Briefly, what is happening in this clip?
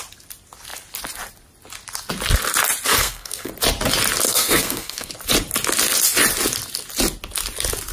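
Hands squeezing and kneading slime, giving a dense crackle of small pops and clicks. It comes in several bouts with short pauses between them.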